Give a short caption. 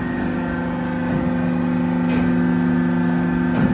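Valve testing machine running with a steady electric drone, its motorised drive head coupled to a gate valve's handwheel.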